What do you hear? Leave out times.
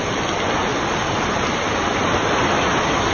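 Heavy rain pouring down steadily on trees and grass in a rainstorm, an even hiss of rainfall.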